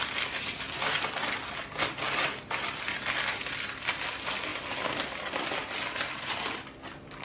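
Baking paper being folded and creased by hand around a portion of cooked meat filling, a continuous run of irregular crinkles and rustles.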